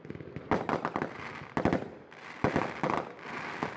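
Aerial fireworks going off: a quick string of sharp bangs, with crackling from the bursting stars in between.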